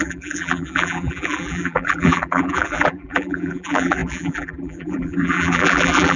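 Small cardboard box being opened by hand: rustling and scraping of card with several sharp clicks, a loud snap about three seconds in, and a longer scraping rub near the end as the inner part slides out. Under it runs the steady low rumble of the moving train carriage.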